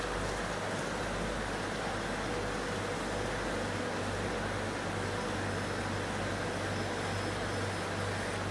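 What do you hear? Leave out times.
Heidelberg Speedmaster SM74 five-colour sheetfed offset press running: a steady mechanical drone with a low hum and a faint whine, with no change in pace.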